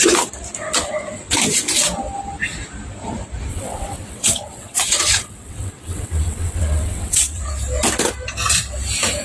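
A string of irregular sharp clicks and snaps from a spring-loaded desoldering pump being cocked and fired to suck solder off a capacitor's leads on a power supply circuit board, with board-handling knocks and a low hum in the middle.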